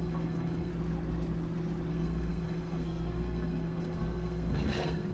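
A pot of curry chicken stew simmering and bubbling on the stove, over a steady hum. A brief louder sound about four and a half seconds in.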